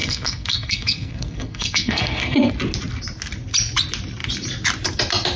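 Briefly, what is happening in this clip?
Baby parrotlets chirping in short, scattered high notes, with small clicks from their beaks picking at a millet spray.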